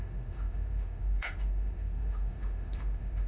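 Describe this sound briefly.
Metal spoon clinking and scraping against a pan of fried rice, with about four sharp clinks among fainter small scrapes and taps, over a low steady hum.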